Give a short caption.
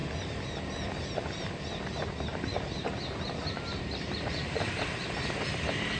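Outdoor ambience with high animal calls.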